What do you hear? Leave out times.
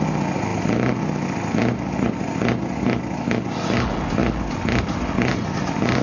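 Scania 164 480's V8 diesel engine running with the truck standing still, heard at its side exhaust pipe. It is a steady, deep exhaust note whose loudness swells and dips in quick pulses.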